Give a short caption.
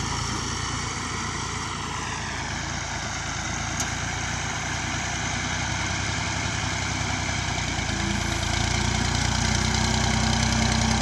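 Massey Ferguson 240 tractor's three-cylinder Perkins diesel engine running as the tractor drags a rear levelling blade through soil.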